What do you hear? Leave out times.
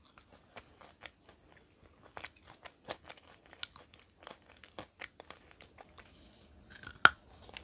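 Close-miked biting and chewing of chunks of edible clay.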